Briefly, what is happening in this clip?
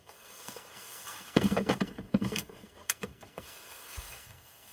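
Close handling sounds: a paper tissue wiped across a wooden tabletop, among scattered clicks and knocks of small items being moved.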